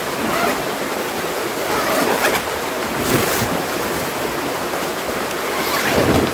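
Tent fabric rustling a few times as the tent door is pulled and handled, over a steady rushing noise.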